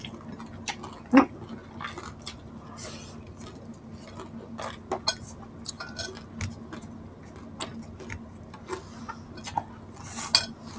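Eating at a table: scattered clicks, taps and knocks of dishes and cutlery, with the loudest knocks about one and a half seconds in and near the end, over a faint steady hum.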